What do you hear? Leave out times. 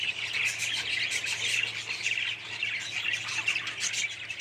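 A flock of caged budgerigars chattering and chirping without pause, many birds at once in a dense, continuous warble.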